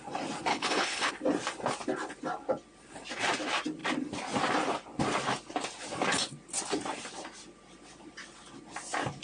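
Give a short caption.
Zippered canvas tote bag being handled: fabric rustling, a zipper pulled along the top opening, and scattered sharp knocks.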